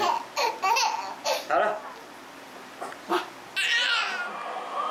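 A baby laughing in short bursts of giggles, then a brief high falling squeal about three and a half seconds in.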